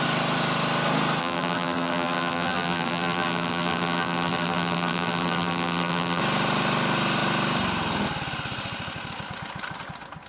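Honda HR215 lawn mower's engine running steadily, then shut off about eight seconds in: the firing stops and the engine winds down in slowing pulses over about two seconds to a stop.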